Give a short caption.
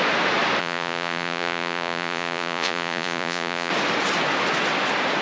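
Steady rushing of a nearby river, an even wash of water noise.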